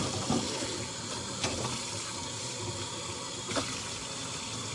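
Kitchen faucet running steadily into the sink during hand dishwashing, with a couple of faint clicks.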